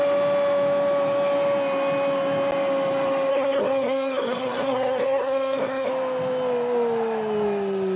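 Sports commentator's long held shout of "gol", one sustained note for about nine seconds that holds steady and then slides down in pitch near the end, over crowd noise.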